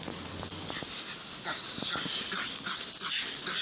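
Protection-training dog whining and wheezing in short high-pitched bursts that grow louder and more frequent through the second half. It is the sound of a dog worked up in drive, straining on its leash toward the decoy.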